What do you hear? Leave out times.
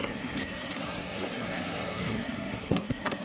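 A steady low motor hum, with a few light clicks and knocks scattered over it.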